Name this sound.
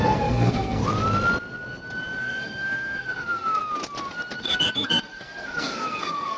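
siren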